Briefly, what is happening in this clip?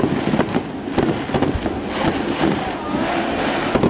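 A fireworks display going off nonstop: rapid, overlapping bangs and crackling with no break.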